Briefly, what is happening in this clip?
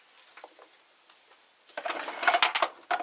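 Small metal hardware and hand tools clinking and rattling as they are handled on a workbench, with a scrape.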